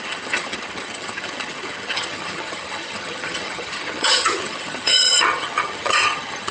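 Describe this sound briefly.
Heavy metal generator parts clanking and clinking as the alternator is fitted to the engine and its mounting hardware is handled.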